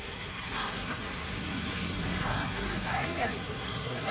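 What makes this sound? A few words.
road traffic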